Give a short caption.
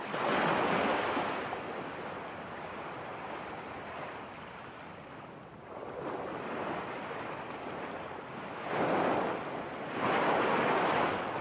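Ocean surf: a steady rushing wash with four louder wave surges.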